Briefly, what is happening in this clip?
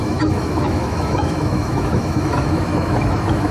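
A metal tool knocking and clicking against the steering column of a 1981 Pontiac Firebird as parts are worked back onto it.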